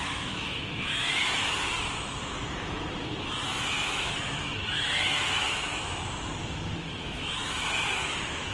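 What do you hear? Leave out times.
Factory machinery running.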